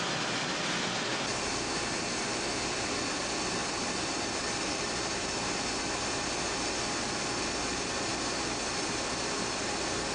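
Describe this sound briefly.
Steady rushing air noise from the cooling blowers and fans of a Harris Sigma UHF television transmitter.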